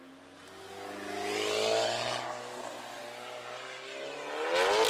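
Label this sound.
car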